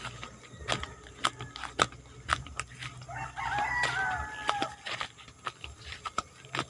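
A rooster crows once, faint and far off, about three seconds in, one wavering call lasting about a second and a half. Under it, soft footsteps on a dirt path tick about twice a second.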